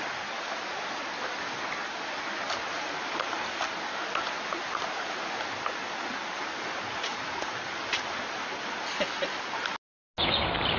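Steady rush of flowing water with a few scattered sharp clicks, one much louder about four and a half seconds in. Near the end the sound cuts out briefly and gives way to a louder, duller outdoor recording with a quick patter of clicks.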